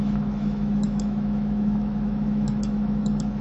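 Computer mouse clicking faintly a few times, mostly in quick pairs, over a steady low hum.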